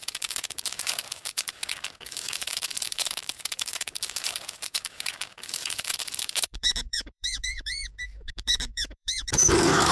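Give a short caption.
Sheet-metal screws squeaking in short bursts as they are backed out of a clothes dryer's steel back panel, amid many small clicks and ticks.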